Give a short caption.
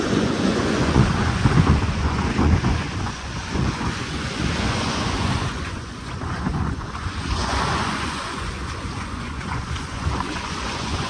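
Small waves breaking and washing up a sandy beach, the hiss of the surf swelling and fading several times, with wind rumbling on the microphone.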